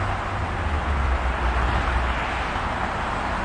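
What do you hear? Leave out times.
BNSF diesel freight locomotives approaching from a distance.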